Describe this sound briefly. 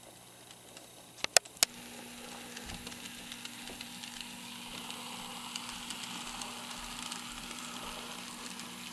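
Model train running on the track: a steady motor hum with the rolling rumble of the cars' wheels on the rails.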